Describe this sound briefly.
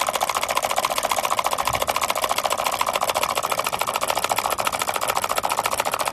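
Homemade two-coil electromagnetic engine running, a steady, fast mechanical clatter like a sewing machine as its coils pull the pistons and crank.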